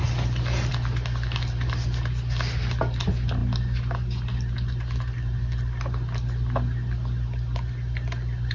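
Cat licking a paste treat from a shallow dish: faint, quick, irregular wet licking clicks, over a steady low hum.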